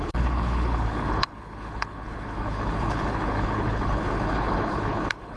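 Land Rover's diesel engine running with road and wind noise while driving, picked up by a camera mounted outside on the front of the vehicle. The level drops suddenly about one and a half seconds in and again near the end, each time building back up.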